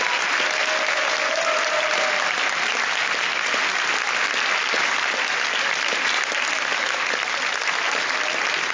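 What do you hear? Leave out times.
A large audience applauding in a hall.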